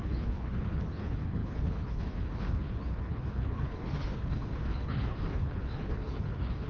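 Outdoor city ambience: a steady low rumble of distant traffic. Over it a bird repeats a short rising chirp, about once every second, through the first half.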